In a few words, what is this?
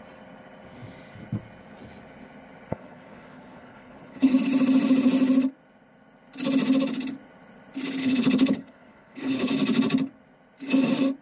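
wood lathe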